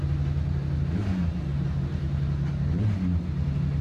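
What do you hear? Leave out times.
Formula 3 car's Mercedes-HWA two-litre four-cylinder engine idling, with several short throttle blips.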